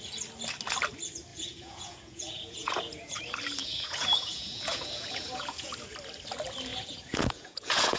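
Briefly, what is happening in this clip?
Water splashing and sloshing as large rohu and catla thrash in a cast net being hauled from a pond's edge.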